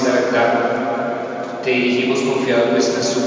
Chapinero Central, Bogotá, Colombia - Misa en la Catedral de Lourdes
Oraciones de domingo en la Iglesia de nuestra señora de Lourdes.
Cundinamarca, Colombia, 19 January 2014